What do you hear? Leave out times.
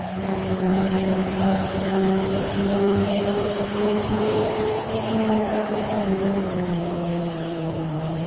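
Turbocharged diesel engine of a Pro Street class pickup truck running hard at high revs, pulling a sled.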